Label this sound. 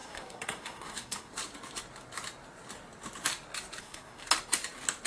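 camcorder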